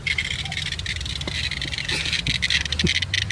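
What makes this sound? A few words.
cicada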